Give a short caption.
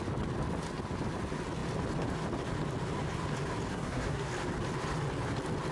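Steady rush of wind on the microphone of a camera riding on a road bicycle at race speed.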